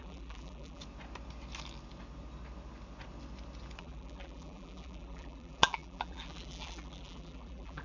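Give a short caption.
Kitchen scissors cutting through a crispy fried breaded cheese pork cutlet.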